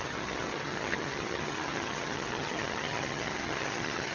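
Small mountain stream rushing and splashing steadily over rocks, with one brief click about a second in.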